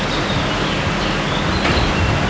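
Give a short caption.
Outdoor ambience.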